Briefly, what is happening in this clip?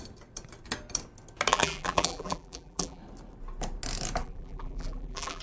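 Irregular metallic clinks and rattles of a bicycle chain and chainring being handled as the chainring is fitted to a mid-drive motor.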